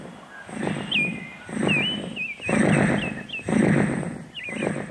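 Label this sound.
wings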